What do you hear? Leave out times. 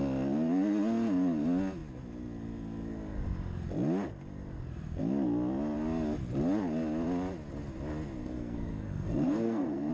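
2015 Kawasaki KX250F motocross bike's four-stroke single-cylinder engine revving hard and backing off again and again as it is ridden round a dirt track, its pitch rising and falling with the throttle and gear changes. Several sudden drops where the throttle is closed.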